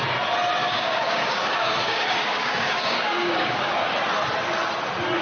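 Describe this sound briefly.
Basketball game sound in an arena: a steady crowd murmur with a basketball dribbling on the hardwood court as players move the ball around.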